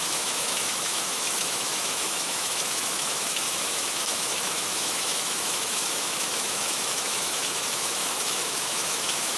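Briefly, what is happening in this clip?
Steady sizzling hiss of a spiced vinegar sauce (oil, ginger, garlic, red chillies) cooking in a frying pan.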